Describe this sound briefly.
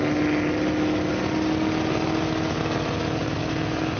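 Chevrolet Caprice Brougham's swapped-in LSA supercharged 6.2-litre V8 running steadily.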